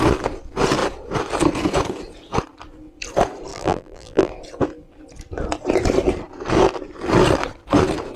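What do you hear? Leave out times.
Close-up crunching and chewing of shaved frozen ice, bite after bite in irregular crackly bursts, with a metal spoon scraping shavings off the frozen block in a glass dish.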